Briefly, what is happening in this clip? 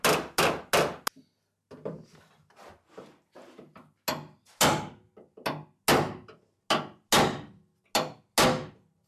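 Body hammer beating out a dent in a car's rear quarter panel.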